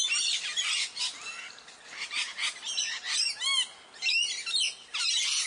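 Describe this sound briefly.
A flock of plum-headed parakeets chattering: a dense, continuous mix of shrill, high calls and squawks overlapping one another, with a few brief lulls.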